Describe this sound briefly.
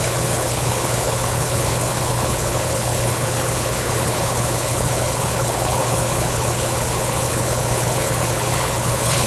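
Steady hum and hiss of a tabletop barbecue grill's overhead exhaust hood fan running, with a few brief light clatters.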